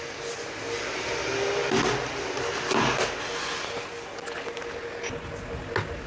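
Plastic fan base knocking twice on a wooden table top as it is turned over and set down, about two and three seconds in. A lighter click near the end as a screwdriver tip meets a screw in the base, over a faint steady hum.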